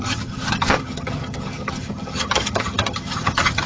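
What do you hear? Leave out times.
Plastic dashboard trim and instrument-cluster wiring connectors being handled and unclipped: a run of small clicks, taps and scrapes.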